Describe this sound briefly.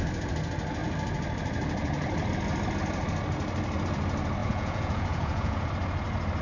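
Mack diesel engine of a 1973 Mack grain truck idling steadily.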